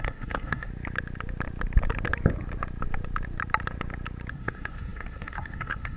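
Heavy rain, heard as dense irregular crackling taps of raindrops close to the microphone over a low steady rumble.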